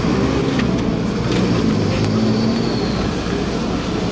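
Steady low rumble of a city bus and road traffic passing close by, with a few faint taps of the ball as a player dribbles in the first second and a half.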